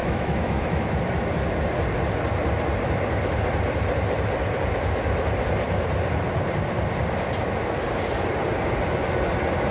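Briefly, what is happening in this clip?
Diesel engines of an EMD E9Am locomotive (two EMD 12-645 prime movers and a Cummins KTA19 generator engine) running steadily, heard from inside the engine room as a loud, even, churning drone.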